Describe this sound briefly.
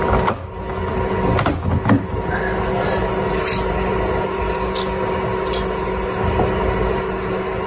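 A few sharp plastic clicks as an LED puddle light housing is pushed and snapped into the bottom edge of a car door, over a steady background hum.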